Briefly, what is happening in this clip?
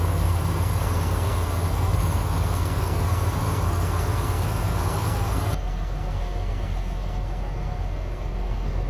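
A small boat's engine running under way, a strong low hum under the rush of water and spray along the hull.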